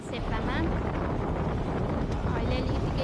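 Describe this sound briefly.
Wind rushing past an open window of a moving vehicle and buffeting the microphone, over the engine and road noise of the drive.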